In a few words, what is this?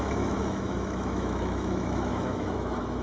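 aircraft engine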